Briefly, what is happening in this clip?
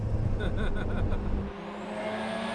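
Single-turbo Mazda RX-7 FD3S's 13B two-rotor rotary engine accelerating hard, its pitch climbing steadily through a gear. After a cut it pulls again with a thin turbo whistle rising alongside.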